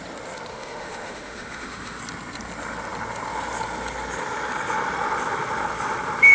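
Gas-fired Roundhouse 16mm live-steam model locomotive hissing steam from its fully open drain cocks, the hiss growing louder as it approaches. Near the end comes one short, loud blast on its whistle.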